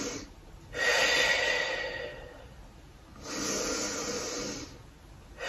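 A woman breathing slowly and deeply in a Pilates rib-cage breathing exercise. The breaths are faint and each lasts a second or two, with short pauses between them; the loudest comes about a second in.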